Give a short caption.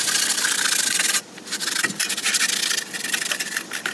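Cloth rags scrubbing loosened rust off the wet, pitted steel plate of a WWI German infantry shield in quick back-and-forth strokes.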